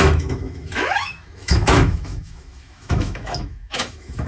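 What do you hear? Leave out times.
A series of knocks and thuds.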